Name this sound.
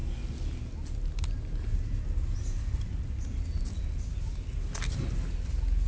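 dry leaves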